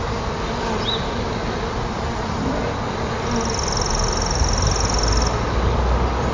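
Honey bees buzzing steadily around an open hive, a freshly installed package colony stirred up by the frames being worked. A short chirp about a second in and a high, fast trill lasting about two seconds from the middle sound over the hum.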